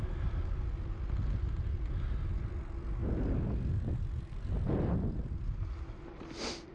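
Wind rumbling and buffeting on the bare built-in microphone of a GoPro Hero 9, which has no windscreen or deadcat, while cycling. There are louder swells about three and a half and five seconds in, and a short hiss near the end.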